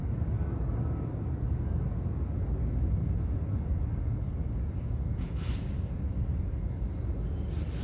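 Steady low outdoor background rumble with no tool sounds, and a brief faint hiss a little past halfway through.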